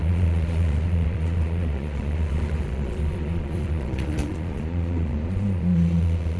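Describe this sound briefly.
Electric bus traction motor heard from inside the bus.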